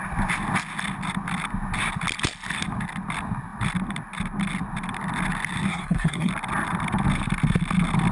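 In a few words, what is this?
skis on snow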